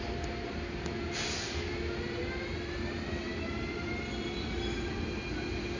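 A VR double-deck InterCity train pulling away from the platform: a steady low rumble with an electric whine that rises slowly in pitch as it gathers speed. There is a short hiss about a second in.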